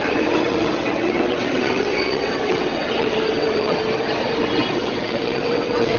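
Carousel in motion: a steady rolling, rumbling ride noise with long held tones that step slowly up and down in pitch.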